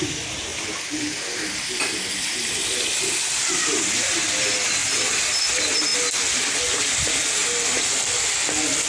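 Skewered meat sizzling on a grill over an open fire, a steady hiss that grows louder a few seconds in. There is one sharp click about six seconds in.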